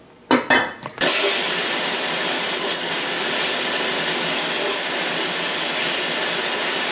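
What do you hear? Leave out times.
A few sharp metal clicks and knocks as a bracket is worked off a pressed-steel toy truck.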